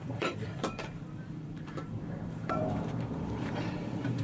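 A few sharp clinks and knocks of metal dishes being handled, the loudest about half a second in; one near the three-second mark rings briefly.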